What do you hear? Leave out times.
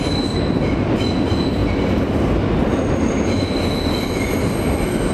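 Kawasaki R143 subway car running, heard from inside the car.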